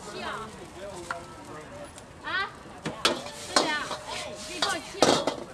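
Metal ladle scraping and clanking against a wok while noodles are stir-fried, over a steady sizzle of frying. The clanks come irregularly, several sharp ones in the second half.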